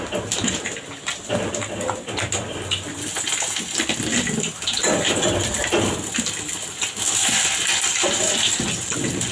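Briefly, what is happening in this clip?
Close-up wet chewing and lip-smacking, mixed with fingers squishing and kneading rice against a steel plate.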